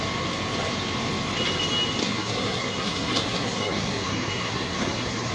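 Steady hum and water noise of an aquarium's filter pump running, with a faint constant tone and a brief high beep-like tone about two seconds in.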